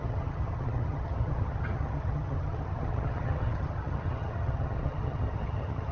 Soundscapes > Urban
AMBTraf Overgrown oil harbour with highway traffic and birds, Karlskrona, Sweden
Recorded 08:53 28/08/25 It’s morning in this harbour area that used to have oil silos. Traffic from a nearby highway is heard, and one construction vehicle drives past in the beginning. In this fenced area are plenty of bushes where blue tits sit. Seagulls fly around, one young seagull wheezing at the end, there are even rabbits hopping around. Zoom H5 recorder, track length cut otherwise unedited.
Karlskrona, Traffic, Birds, Seagulls, Industrial, Urban, Harbour, Town, Ambience, Cars, Morning, Overgrown, Tit, Sweden, Oil, Blue, Highway, Field-Recording